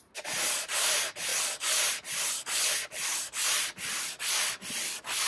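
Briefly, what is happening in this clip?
Sandpaper held in the hands rubbing back and forth over the stripped wood-veneer top of a credenza.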